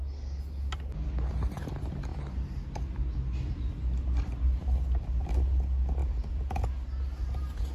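Fingers working through hair close to the microphone: irregular small clicks and crackles of hair being parted and rubbed at the scalp, over a steady low rumble.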